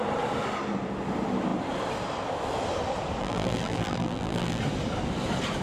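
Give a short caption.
Intermodal container freight train passing at speed.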